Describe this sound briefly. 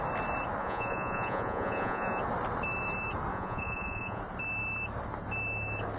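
Electric scissor lift lowering its platform.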